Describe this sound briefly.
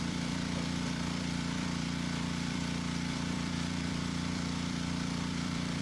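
Pressure washer running steadily: an even motor hum under the hiss of the water spray.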